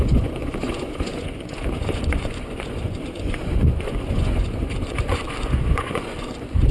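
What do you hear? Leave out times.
Mountain bike riding over a dirt and rock trail, heard from a camera on the rider: a low rumble of tyres and rattling bike that swells and fades, with a few sharp clicks or knocks as the wheels strike rock.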